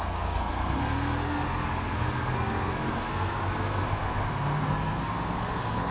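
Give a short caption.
A motor vehicle engine is heard passing over a steady outdoor rumble.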